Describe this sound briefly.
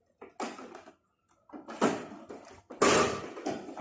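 Hollow plastic clatter and knocking from a Hitachi tower fan's housing as its long side grille panel is worked loose with a screwdriver and pried off: a string of about eight separate rattling knocks.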